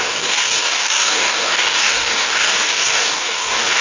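Diced ham, peas and green onion sizzling hard in oil in a stainless steel pot, freshly splashed with soy sauce, with the hiss swelling and easing as a spatula stirs them. One sharp click just after the start.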